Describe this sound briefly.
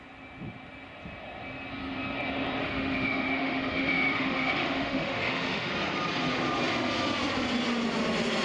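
Airbus A321 jet airliner's turbofan engines at takeoff power as it climbs out.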